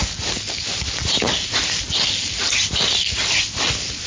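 Oiled hands kneading and rubbing a bare foot, skin sliding and pressing on skin in soft, irregular rubs and brushes, picked up close to the foot.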